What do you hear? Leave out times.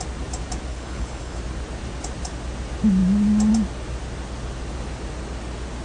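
Sleeping tabby cat making a short, steady low hum-like sound on a breath, which the owner calls snoring or perhaps purring in its sleep.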